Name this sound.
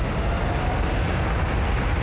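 jet engine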